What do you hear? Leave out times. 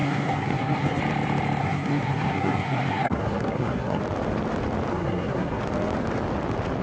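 Turbocharged Polaris Boost snowmobile's two-stroke engine, heard across several cut-together riding clips, revving up and down in pitch.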